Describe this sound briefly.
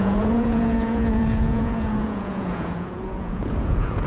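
Rallycross car's engine revving up and down over and over as the car drifts, with tyre noise underneath.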